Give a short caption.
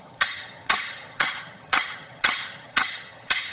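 Hammer pounding the top of a wooden gate post to drive it into soft garden soil.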